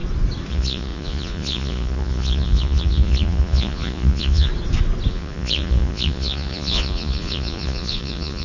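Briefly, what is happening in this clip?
Small birds chirping over and over.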